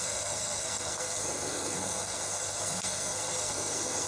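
Piped churro dough frying in an electric deep fat fryer's oil at 150 degrees: a faint, steady sizzle. One sharp click of the scissors about three seconds in.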